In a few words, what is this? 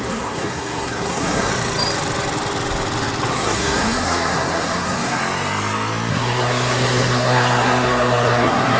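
vehicle engine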